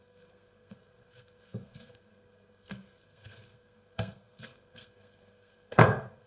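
A few soft thumps and knocks of trimmed roe deer backstraps being set down on a wooden cutting board and a knife being laid down. The loudest thump comes about five and a half seconds in.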